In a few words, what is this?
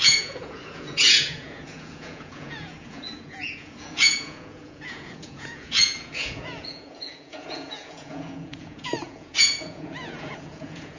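parakeet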